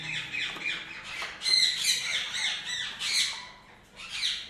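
Alexandrine parakeet hen squawking in a rapid run of calls from inside her nest box as it is opened, defending her eggs, with a short lull about four seconds in before the calls start again.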